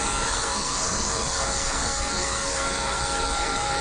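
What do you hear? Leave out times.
Electric hair clipper fitted with a number 2 guard, running with a steady, faint buzz as it is worked through short hair to lighten the sides of a fade.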